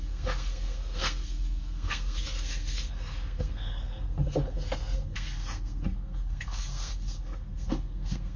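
Items being handled and set down on a desk: a string of light knocks, taps and rubbing noises, among them a plastic keyboard and mouse being placed.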